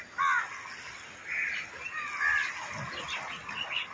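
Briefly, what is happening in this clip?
Crows cawing over and over in short harsh calls.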